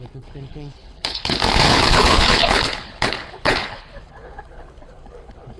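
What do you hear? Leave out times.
A consumer ground firework going off.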